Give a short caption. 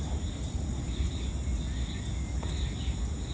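Evening chorus of insects, a steady high-pitched chirring that pulses regularly, over a low rumble.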